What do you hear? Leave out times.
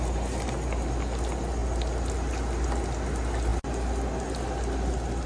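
Pan-cooking sounds: cream being poured into a simmering sausage sauce.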